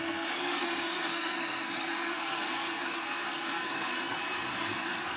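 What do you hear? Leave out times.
Homemade turbocharger burn barrel running on unfiltered waste oil.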